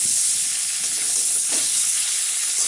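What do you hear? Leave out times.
Pieces of aar fish sizzling in oil and spice masala in a metal wok over a high gas flame, stirred with a flat metal spatula. A steady sizzle.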